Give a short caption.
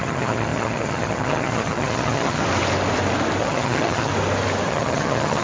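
Water fountain splashing steadily into its stone basin.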